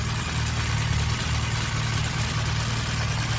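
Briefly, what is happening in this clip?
Motorcycle engine with a see-through engine cover starting: a brief click.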